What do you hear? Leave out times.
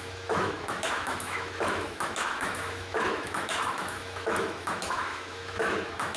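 Table-tennis ball fed by a ball machine and hit with repeated forehand strokes.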